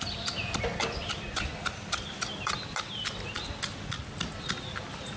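A metal pestle pounding dried red chillies, green chillies and sugar and salt crystals in a steel tumbler: a steady run of sharp metallic knocks, about four a second.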